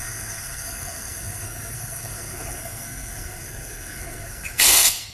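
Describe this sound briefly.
Coltri high-pressure compressor running.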